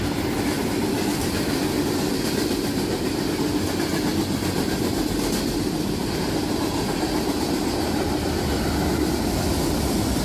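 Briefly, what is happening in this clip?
Freight train cars rolling past close by, a steady, loud rumble of steel wheels on the rails with some clickety-clack over the rail joints.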